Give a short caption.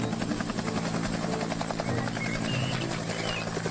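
Bell UH-1 'Huey' type two-bladed military helicopter hovering close to the ground and lifting off: a rapid, even chop of the main rotor blades over a steady engine hum. It starts suddenly just after the opening.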